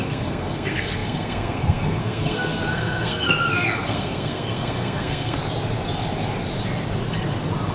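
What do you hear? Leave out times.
Birds calling outdoors.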